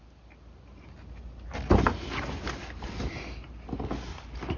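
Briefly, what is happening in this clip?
Soft handling sounds of a large paperback picture book being lowered and its pages rustled.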